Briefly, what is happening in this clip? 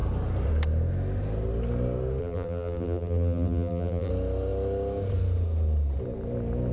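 Turbocharged engine of a big-turbo 1994 Suzuki Cappuccino accelerating through the gears, heard from inside the cabin.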